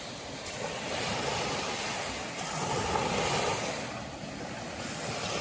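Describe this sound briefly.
Small Gulf of Mexico surf breaking and washing up on a sandy beach.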